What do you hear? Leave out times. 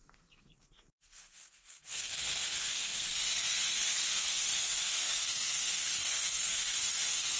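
Loud, steady hissing from cooking food over the fire.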